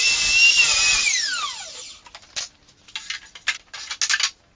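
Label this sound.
power tool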